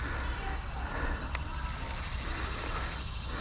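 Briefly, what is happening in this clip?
Fishing reel being wound in, a soft mechanical clicking whirr, with no drag run from the hooked fish.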